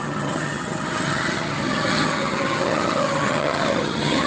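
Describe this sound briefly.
Small-block V8 of a Street Stock race car lapping a dirt oval.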